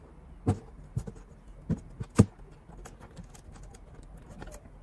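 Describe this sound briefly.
Hand tools working at the broken edge of a particleboard drawer: a wood chisel prying and scraping along the edge, with scattered knocks and clicks as tools and loose pieces are handled and set down on the bench.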